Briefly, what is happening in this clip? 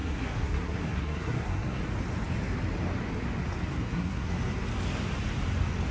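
Steady town-street ambience: a continuous rush of distant road traffic over a low rumble.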